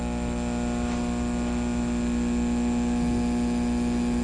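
Steady electrical hum made of many evenly spaced tones, with a faint high whine joining about three seconds in.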